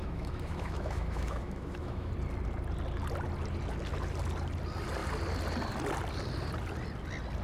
Riverbank, Basel, Switzerland - (484) Waves, birds, engines and bells
Recording from the stairs of a riverbank atmosphere with ships' engines, waves splashing and bells at the end.
ORTF recording made with Sony PCM D-100.